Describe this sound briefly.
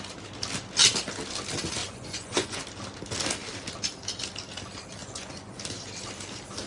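Plastic mailer bag and bubble-wrap packaging rustling and crinkling as they are opened and handled, with irregular sharp snaps and clicks.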